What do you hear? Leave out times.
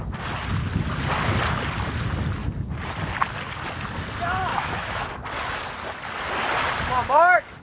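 Wind buffeting the camcorder microphone over lake water.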